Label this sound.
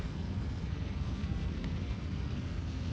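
car wind noise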